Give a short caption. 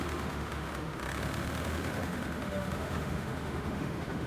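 Mercedes-Benz MB Trac 65/70 tractor's four-cylinder diesel engine running steadily under the work of its snow blower, growing steadily louder as it comes closer.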